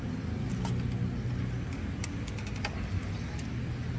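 Plastic solar-panel cable connectors being handled, giving light clicks and rattles, a cluster of them about two to three seconds in. A steady low rumble lies underneath.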